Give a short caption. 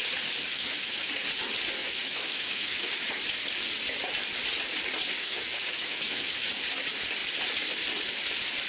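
Heavy storm downpour of rain and hail, a steady, dense hiss.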